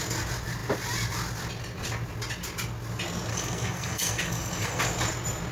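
Cloth wiping a window pane, with a few light taps and clicks against the glass and frame, the sharpest about four seconds in, over a steady low hum.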